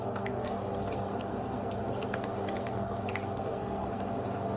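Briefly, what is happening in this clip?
Egg rolls frying in shallow oil in a frying pan: a steady sizzle and bubbling, with scattered small crackles and pops, over a steady low hum.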